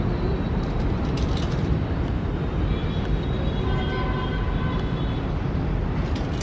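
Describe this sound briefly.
Steady low outdoor rumble and hiss with a few brief scratchy noises.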